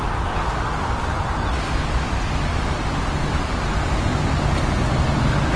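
Steady outdoor rush of flowing stream water mixed with road traffic, an even noise with no distinct events.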